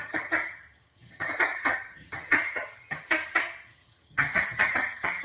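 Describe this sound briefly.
Acrylic duck call blown in runs of short, quick quacks, several notes to a run, with brief pauses between the runs.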